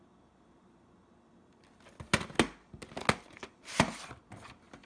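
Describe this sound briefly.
A VHS cassette being slid out of its cardboard sleeve and handled.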